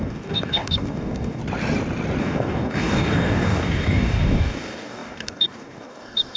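EM-Racing Tyrant 1/8 4WD brushless RC monster truck driving on snow and ice, its electric motor whining up and down in pitch for about five seconds before the sound drops away. After that, short high beeps in quick groups come from the transmitter as its trim is adjusted.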